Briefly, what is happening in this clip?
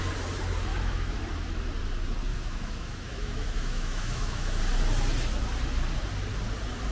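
Road traffic.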